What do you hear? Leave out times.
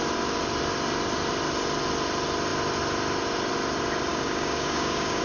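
Steady industrial machinery noise from a factory: a constant drone made of several steady tones with a high whine above it. A few faint clicks sound over it.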